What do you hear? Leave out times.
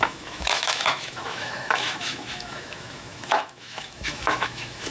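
A kitchen knife knocking on a plastic cutting board as garlic cloves are cut and peeled: irregular sharp taps, single and in quick clusters.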